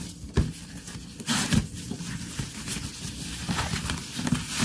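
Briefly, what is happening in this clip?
Packaging being torn open and handled during unboxing: tearing and rustling of wrapping.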